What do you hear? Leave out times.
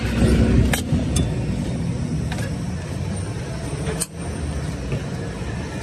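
Steady rumble of passing street traffic and car engines, with a few sharp knocks from a cleaver striking a wooden chopping board as it cuts through a thick pancake.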